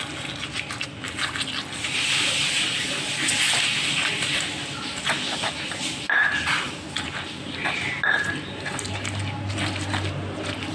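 Stone pestle (ulekan) crushing and grinding fried chillies and tomatoes in a stone mortar (cobek): wet squishing and scraping with many small clicks, and two sharp stone-on-stone knocks that ring briefly, about five and a half and seven and a half seconds in.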